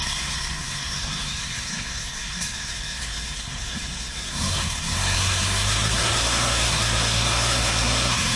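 The small engine of a handheld power tool runs in the background. About four seconds in it revs up and holds a steady, high-revving drone, easing off slightly near the end.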